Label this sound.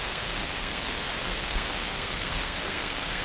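hiss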